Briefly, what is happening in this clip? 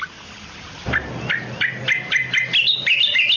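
Cucak koreng songbird singing: quick, sharp chirps and short whistled notes.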